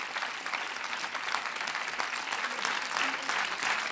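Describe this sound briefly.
Studio audience applauding.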